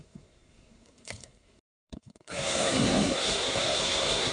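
Electric hand mixer beating cake batter of eggs, ghee and milk: after a few faint clicks it starts about halfway through and runs steadily with a constant high whine, stopping just before the end.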